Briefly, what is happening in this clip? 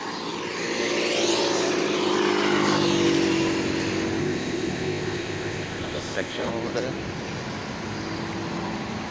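City road traffic at a busy intersection.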